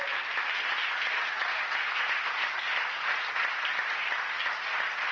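Audience applauding steadily, a dense clatter of many hands.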